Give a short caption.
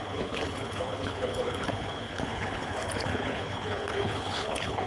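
Eating rice by hand: fingers mixing rice with spinach ghonto on a metal plate and chewing.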